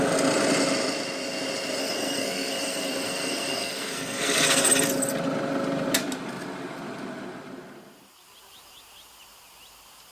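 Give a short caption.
Drill press boring through the steel of a hand-forged hook.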